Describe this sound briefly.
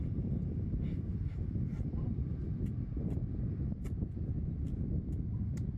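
Heavy, uneven wind rumble on the microphone. Over it come scattered sharp mouth clicks and smacks as cooked octopus tentacles are eaten.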